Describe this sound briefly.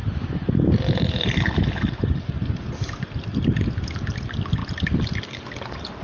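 Water splashing and trickling in a plastic tub, stirred by the jet from a small handmade submersible water pump running underwater.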